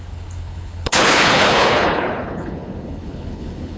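A single shot from a muzzle-braked Armalite AR-50 firing .50 BMG armor-piercing ammunition about a second in: one very loud report that dies away over about a second.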